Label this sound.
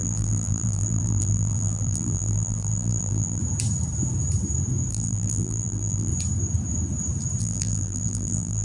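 campfire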